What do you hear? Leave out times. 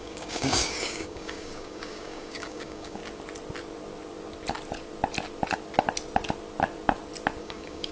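Close-miked eating.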